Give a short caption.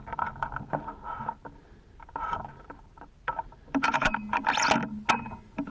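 Handling noise from a hunting rifle picked up by its scope-mounted camera: irregular scrapes, rubbing and sharp knocks as the rifle is shifted and settled on a loose branch used as a rest.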